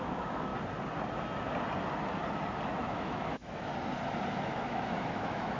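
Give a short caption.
Steady city ambience, a rumbling haze of distant traffic, played back from a VHS tape recorded at LP speed in mono.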